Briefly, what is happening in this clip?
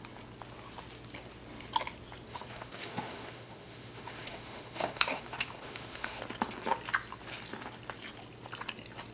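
Close-miked eating of a seafood boil: wet chewing, lip smacks and crunches, heard as irregular sharp clicks and crackles.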